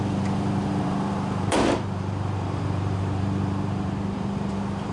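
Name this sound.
car hood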